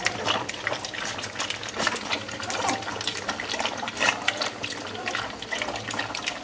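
Several puppies lapping milk from a shallow plastic tray: a steady, irregular run of small wet clicks and slurps from many tongues at once.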